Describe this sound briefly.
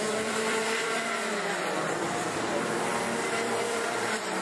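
Several racing kart engines running at once, their pitches climbing and falling over and over as the karts accelerate and lift off through the corners, overlapping one another.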